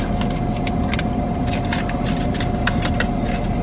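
Aluminium foil wrapper crinkling in many short crackles as a burrito is handled and rewrapped, over a steady low hum with a faint steady tone from the car.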